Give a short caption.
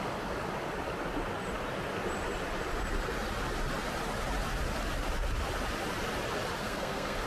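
Steady rushing of a river flowing past a stone bank.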